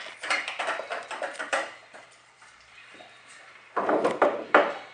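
A dog eating frozen raw chicken from a stainless steel bowl, the frozen meat and his muzzle knocking and scraping against the metal in a run of sharp clicks. It goes quieter about two seconds in, then a louder cluster of knocks comes about four seconds in.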